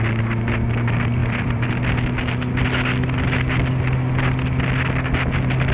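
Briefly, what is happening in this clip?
Honda CBF600S inline-four engine heard from an onboard camera while riding.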